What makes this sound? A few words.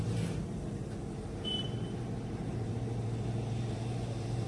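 fuel dispenser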